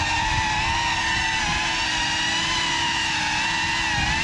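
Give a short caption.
GEPRC Cinelog35 cinewhoop drone's brushless motors and propellers whining steadily, the pitch wavering with the throttle.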